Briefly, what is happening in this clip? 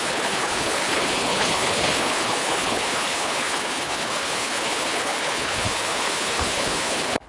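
Ocean surf washing onto a sandy beach, a steady rushing noise.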